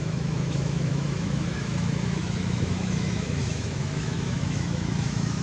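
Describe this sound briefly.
An engine running steadily: a constant low hum with no change in pitch.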